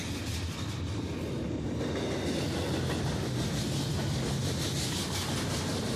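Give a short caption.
Double-stack container well cars of a BNSF intermodal freight train rolling past close by, with loud, steady wheel-on-rail noise.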